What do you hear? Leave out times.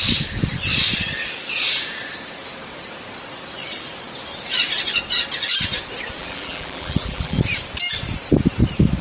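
Short, high-pitched chirps repeated at irregular intervals, some as quick falling sweeps and trills, over irregular low rumbling bursts.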